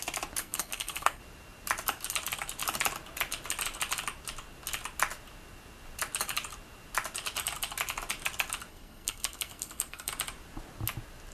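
Typing on a computer keyboard: quick runs of keystrokes broken by short pauses.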